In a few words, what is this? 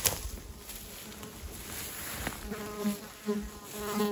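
insect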